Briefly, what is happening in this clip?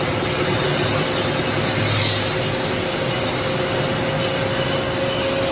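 Lorry under way: a steady engine drone and road noise, with a steady whine running through it.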